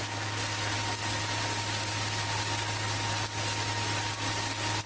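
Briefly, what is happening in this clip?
Large log bonfire burning: a steady rushing noise with a constant low hum underneath.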